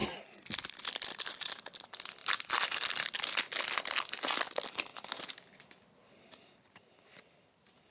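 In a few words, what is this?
card pack wrapper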